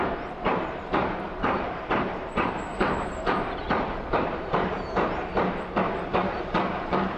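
GWR Modified Hall 4-6-0 steam locomotive working hard as it pulls a train away, its chimney exhaust beating evenly at a little over two chuffs a second.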